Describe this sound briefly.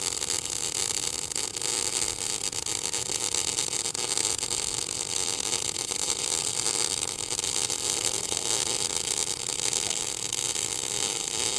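TIG welding arc from a Tenya TIG 250PC inverter welder running at about 245 amps on a 12 mm plate: a steady, unbroken hiss and crackle.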